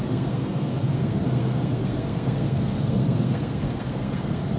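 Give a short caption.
Automatic car wash bay machinery heard from inside the car.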